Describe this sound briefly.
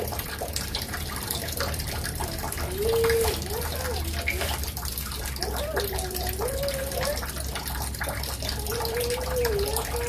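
A faint human voice wavering up and down in pitch, heard in short stretches over a steady background hiss, with light clicks and rustles throughout.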